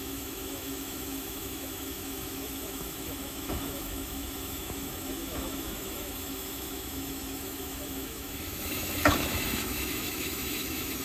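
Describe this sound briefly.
Class 86 steam tank locomotive 86 1333-3 hissing steam.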